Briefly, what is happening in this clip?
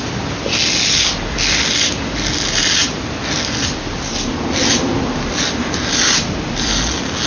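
Aylsworth APEX stainless steel double-edge safety razor scraping through lathered stubble against the grain.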